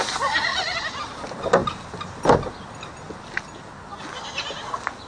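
A goat bleats once, a quavering call lasting about a second and a half, followed by two sharp knocks about one and a half and two and a half seconds in, then faint rustling.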